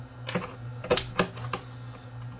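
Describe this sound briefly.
Screwdriver working small screws out of the metal case of an old General Electric portable radio.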